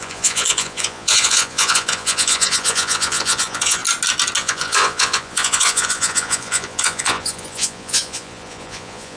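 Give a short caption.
Close-up hand work on metal parts.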